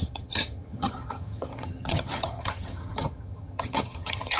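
Hard plastic clicking and tapping as a red plastic toy-car container is handled and opened by hand, with small objects set down on a glass tabletop. The clicks come irregularly and bunch together near the end.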